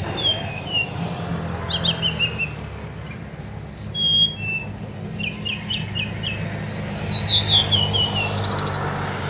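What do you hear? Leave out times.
Long-tailed shrike nestlings begging in the nest: a string of short, high chirps, many falling in pitch, some coming in quick runs of four or five, over a low steady hum.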